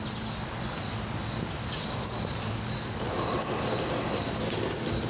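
Outdoor ambience of insects chirping in a steady pulsing rhythm, with short high bird calls every second or so over a low steady background noise.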